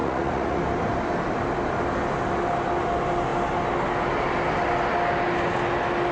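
A DB class 140 (E 40) electric locomotive passing close by with its train, a steady hum with two held tones over the noise of the running gear.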